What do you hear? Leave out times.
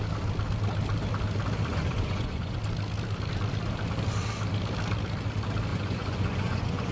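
Antique farm tractor engines running slowly at low throttle, a steady low drone with no revving.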